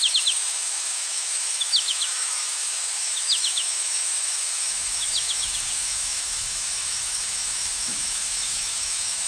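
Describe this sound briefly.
Forest insects making a steady high-pitched drone.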